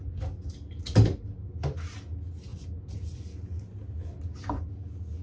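Handling sounds of a rubber brayer and paper on a gesso panel: soft rolling and rustling, with a few sharp knocks, the loudest about a second in, over a low steady hum.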